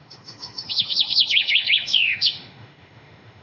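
A small songbird singing one phrase of about two and a half seconds: a quick run of sliding notes that speeds up and falls in pitch, then stops.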